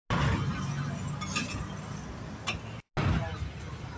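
Street-food market bustle with background voices and a sharp clink near the middle, broken by two brief cuts to dead silence.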